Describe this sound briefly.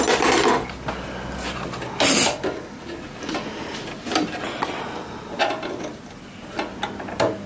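Needle-nose pliers and metal spade connectors clicking and scraping as tight-fitting wires are worked off a heat press control board.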